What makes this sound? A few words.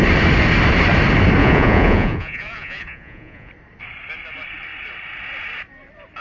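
balloon burner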